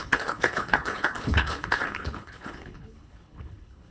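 Scattered hand clapping from a small audience, several claps a second, dying away about three seconds in. A single low thump comes near the middle.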